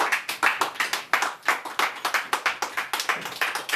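Audience clapping by hand, quick irregular claps.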